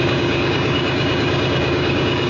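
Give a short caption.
Ship's main diesel engine running steadily under test, a loud, dense engine-room drone with a fast even beat.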